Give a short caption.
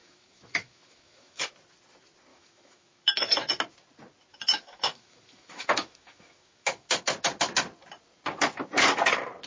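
Metal clinks and rattles of a lathe's threaded collar being turned by hand to mount a three-jaw chuck on a taper-key spindle. The clinks come irregularly.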